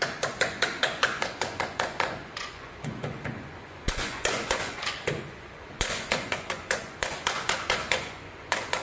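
Steel hammer tapping lightly on a laminate floor edge-trim strip, about six quick taps half a second in runs with short pauses, the strongest tap about three and a half seconds in. The taps seat a freshly glued trim strip against the floor.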